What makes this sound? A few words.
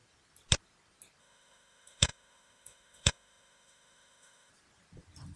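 computer mouse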